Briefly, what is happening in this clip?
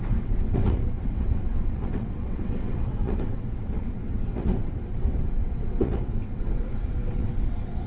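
Meitetsu 3100 series electric train running, heard from inside the car.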